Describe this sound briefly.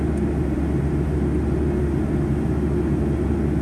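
Steady drone of a Boeing 757-200's jet engines and rushing airflow heard from inside the passenger cabin in flight, low and even throughout, with a faint steady hum.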